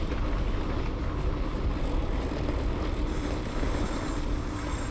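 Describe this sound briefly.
Wind rumbling on the microphone and mountain-bike tyres rolling over a dirt trail, with small rattles and clicks from the bike.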